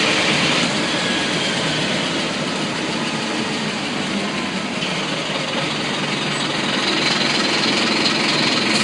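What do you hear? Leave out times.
Engine and running noise of a Scania N230UB single-decker bus heard inside the passenger cabin.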